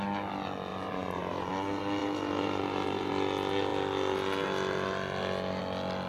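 Engine and propeller of a 35% scale Aeroworks Extra 260 radio-controlled aerobatic plane in flight. The engine note wavers, dipping about one and a half seconds in and then rising again.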